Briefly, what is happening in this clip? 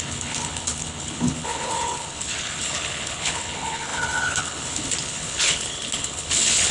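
Egg-coated chicken kababs shallow-frying in hot oil on a flat pan: a steady sizzle full of small crackles and pops.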